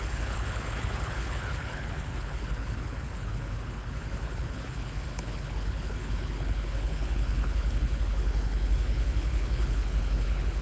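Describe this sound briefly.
Twin-turbocharged 4.4-litre V8 of a 2021 BMW X5M Competition idling steadily, a deep low rumble.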